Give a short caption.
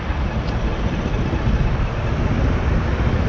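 Wind buffeting the microphone while riding, over a low rumble of tyres and traffic.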